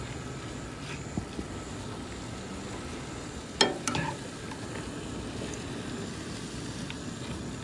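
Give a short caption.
Chicken pieces frying quietly in a skillet on a propane camp stove, a faint steady sizzle, with a few sharp clicks of the spatula against the pan.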